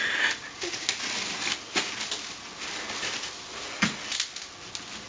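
Scissors cutting and scraping through packing tape on a cardboard shipping box, making a run of irregular clicks and scratches.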